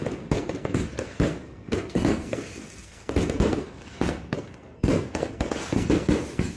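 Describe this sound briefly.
Aerial fireworks going off in quick succession.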